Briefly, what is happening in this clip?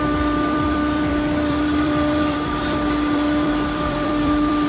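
A SEMAC SM-1325R1B CNC router's spindle runs with a steady high whine while it routes grooves into a melamine-faced board.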